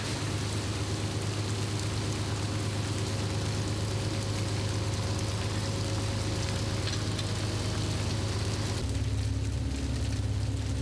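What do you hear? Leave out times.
A sardine seiner's engine running with a steady low hum.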